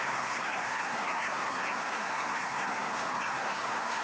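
Mallard ducks quacking softly in a run of short calls over a steady outdoor hiss.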